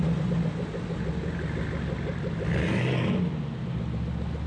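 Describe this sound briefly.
Cars driving past one after another in street traffic, their engines accelerating and revving. Engine notes rise and fall in pitch several times as each passes; among them is the Gemballa Tornado, a heavily modified Porsche Cayenne.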